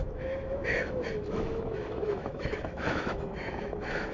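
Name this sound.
breathing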